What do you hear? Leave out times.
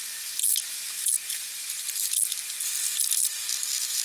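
Plastic razor-blade scraper scraping softened head gasket residue off the wet aluminium deck of a BMW M54 cylinder head: faint, irregular scratchy strokes.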